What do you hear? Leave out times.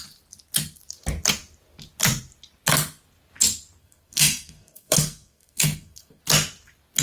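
Slime with foam beads being squished and mixed by hand.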